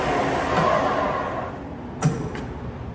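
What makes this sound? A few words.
lathe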